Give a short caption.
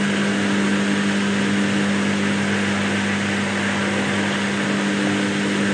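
Samsung Ecobubble 8kg front-load washing machine running mid-wash, a steady, even motor hum.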